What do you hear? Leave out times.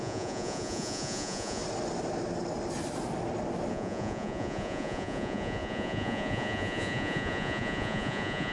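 Electric train running.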